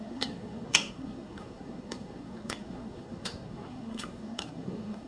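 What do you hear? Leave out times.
A person chewing food: soft, scattered mouth clicks and smacks.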